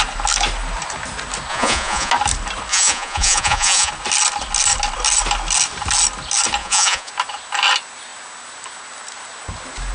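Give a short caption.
A 3/8-inch socket ratchet clicking in two long, fast runs with a short pause between them.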